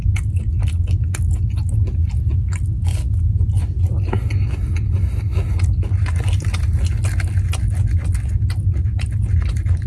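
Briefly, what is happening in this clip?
A person chewing and biting French toast sticks, with many irregular mouth clicks, over a steady low hum.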